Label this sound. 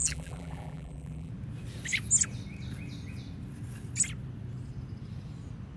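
bird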